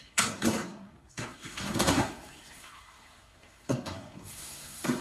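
Potatoes being rinsed in a stainless-steel kitchen sink: a metal bowl knocks against the sink several times with splashing water, then the kitchen tap is turned on and runs steadily near the end.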